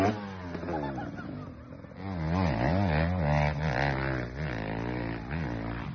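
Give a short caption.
Dirt bike engines revving up and falling back again and again, the throttle worked on and off as the bikes spin and slither up a muddy climb.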